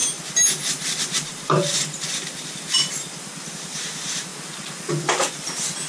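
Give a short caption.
Spanner and metal engine fittings clinking a few times as a spanner is worked on the engine.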